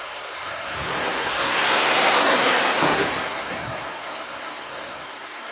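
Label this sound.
ocean waves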